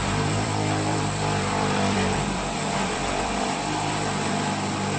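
Corded electric drill running steadily under load, its bit grinding into a granite countertop with a steady motor hum and a harsh abrasive hiss, while water is poured on to cool the cut.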